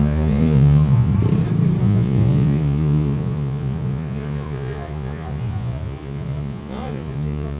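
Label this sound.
vehicle engine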